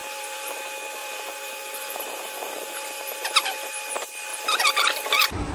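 Newborn German Shepherd puppy giving several short, high squeaks, mostly in the second half, while being rubbed with cotton wool to get it breathing; the cries show the weak pup has started to breathe.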